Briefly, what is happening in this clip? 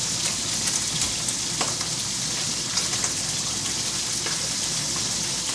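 Food frying in oil in a pan: a steady sizzle with small crackles.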